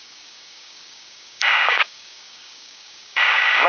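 Aircraft VHF radio heard through the headset. About one and a half seconds in, a short half-second transmission bursts in with a click at each end. Near the end another transmission keys on with a steady hum, and a voice starts to come through.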